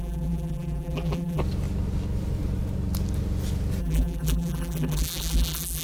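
Foil wrapper of a Yu-Gi-Oh! OTS Tournament Pack crinkling and tearing as it is opened by hand, starting about four and a half seconds in. Before that there are only a few light handling clicks over a steady low hum.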